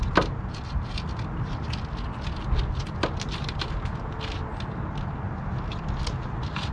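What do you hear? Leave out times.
California ground squirrel eating nuts and seeds close by.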